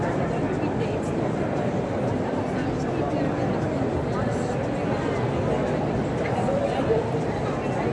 Sound effects > Human sounds and actions
ICC CROWD IN MAIN HALL AT INDABA .... 2025
Recorded inside the main exhibition hall at the 2025 South African Travel Indaba .
crowd, Expo, hall, people